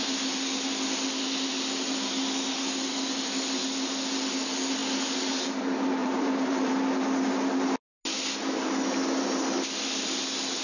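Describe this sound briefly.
Gravity-feed paint spray gun hissing steadily as it sprays paint, over a steady low hum.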